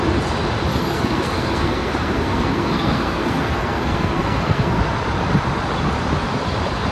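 Distant jet airliner climbing out after takeoff, its engines a steady rumble mixed with airport background noise.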